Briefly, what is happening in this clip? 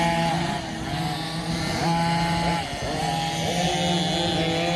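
Small two-stroke 50cc motocross bike engine, a KTM SX50, revving hard.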